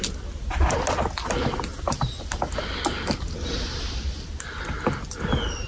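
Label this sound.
clicks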